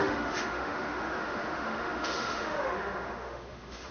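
Ganesh GT-3480 engine lathe's spindle drive running at a steady higher speed with a whine of several tones. About two and a half seconds in, after a brief hiss, the whine falls in pitch and fades as the spindle slows down.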